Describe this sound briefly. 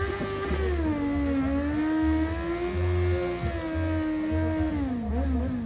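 Motorcycle engine held at high revs during a smoky burnout, the rear tyre spinning on the road.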